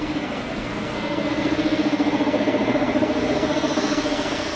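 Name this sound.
engine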